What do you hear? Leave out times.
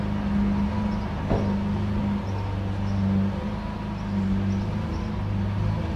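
Lamborghini Aventador V12 with a Capristo exhaust idling steadily.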